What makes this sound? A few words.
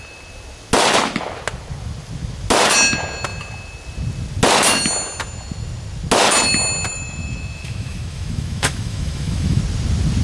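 pistol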